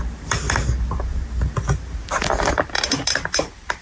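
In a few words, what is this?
handling noise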